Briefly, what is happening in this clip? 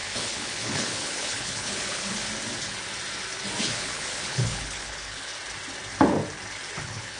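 Lamb jalfrezi sizzling in a frying pan on an electric hob, a steady hiss, with a few short knocks now and then.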